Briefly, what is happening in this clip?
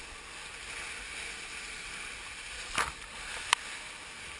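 Whitewater rushing and splashing past a GoPro camera in its waterproof housing as a surfboard rides a small breaking wave, heard as a steady hiss of water.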